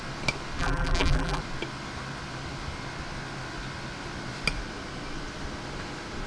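Two sharp, ringing clinks of a metal spoon against a plate, about half a second in and again about two-thirds through, with a few fainter ticks between, over a steady background hum.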